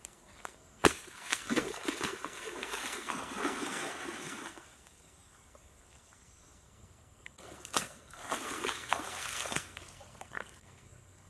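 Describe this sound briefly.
Water splashing and sloshing as a person wades through a shallow stream, in four bursts with quiet gaps between, plus a few sharp knocks.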